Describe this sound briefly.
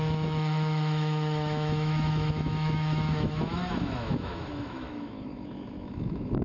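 Huztl-kit MS660-clone 99cc two-stroke chainsaw on a Granberg chainsaw mill, running at steady high revs as it rips a log.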